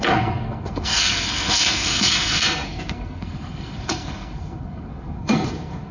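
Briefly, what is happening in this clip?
Clicks and knocks of metal parts being handled as the abrasive belt and top cover are fitted on a BS-100 belt linisher.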